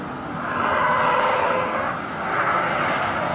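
Car tyres screeching as a car slides sideways in a drift. The sound swells about half a second in, dips briefly, then rises again.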